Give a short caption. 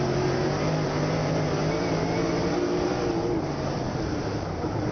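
Steel block dirt late model's V8 racing engine at race pace, heard on board.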